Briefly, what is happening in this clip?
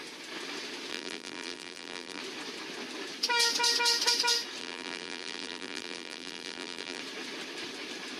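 Passenger train running along the track with a steady rumble while its horn sounds on one note.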